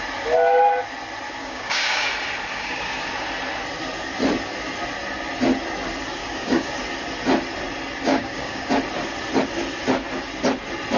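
Ffestiniog Railway narrow-gauge steam locomotive giving a short two-note whistle, then a burst of steam hiss. After that it starts to chuff, the exhaust beats slow at first and quickening as it gets under way.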